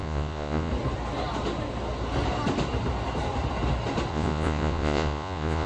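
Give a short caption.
Electric train running, heard from inside the passenger car: a steady low rumble of wheels on rail with scattered short clicks.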